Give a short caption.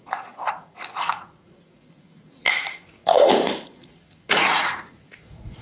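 A small plastic container being handled and opened close to the microphone.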